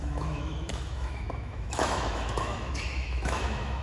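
Several short, sharp knocks, the loudest about two seconds in, over a steady low hum.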